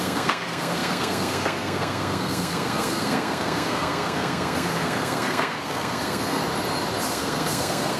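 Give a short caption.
Sawmill lumber stacking machine running: a loud, continuous mechanical din of conveyor chains and machinery with frequent sharp knocks of boards.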